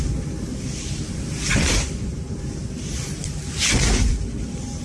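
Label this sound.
martial arts strikes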